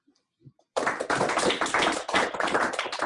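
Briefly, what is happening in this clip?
Audience applauding.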